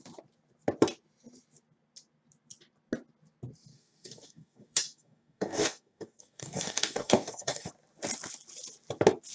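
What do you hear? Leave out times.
Cardboard trading-card hobby boxes being handled and opened: irregular rustles, taps and scrapes.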